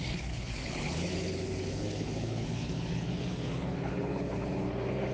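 Turbocharged Mazda Miata's four-cylinder engine running hard under load in a drift, its pitch fairly steady, with tyre noise over it.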